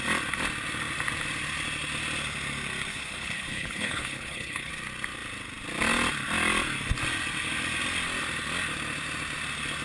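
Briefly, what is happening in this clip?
KTM 450 four-stroke single-cylinder dirt bike engine under way, heard from on board. The throttle opens and closes.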